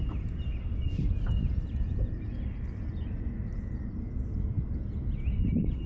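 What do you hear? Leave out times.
Wind rumbling on the microphone.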